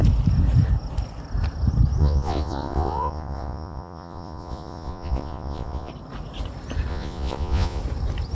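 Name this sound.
wind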